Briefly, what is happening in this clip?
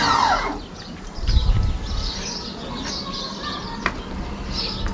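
Ingco 1400W electric pressure washer running, its motor humming steadily under the hiss of the water jet spraying a car wheel.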